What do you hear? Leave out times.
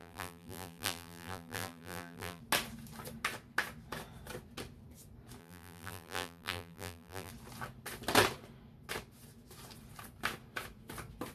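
A deck of cards being shuffled by hand.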